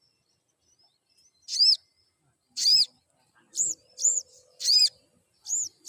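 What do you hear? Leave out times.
Male olive-backed sunbird (sogok ontong) calling.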